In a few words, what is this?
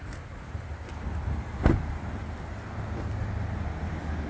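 car door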